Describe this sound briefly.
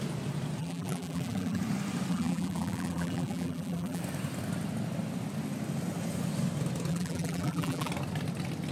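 A procession of touring motorcycles riding past one after another. Their engines run as a continuous low drone that grows louder each time a bike goes by.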